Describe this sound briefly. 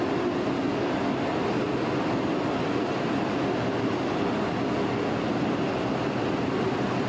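Steady rumble and hum of a small electric subway car running on its rails as it pulls away into the tunnel, heard across the underground station, with a faint steady tone under the noise.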